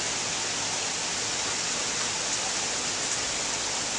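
Steady rain falling, an even hiss with no thunder or other sudden sounds.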